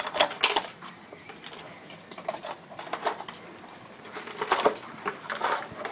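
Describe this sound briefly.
Dogs eating dry food from plastic puzzle feeders: irregular crunching and clicking as kibble and muzzles knock against the plastic, in uneven clusters.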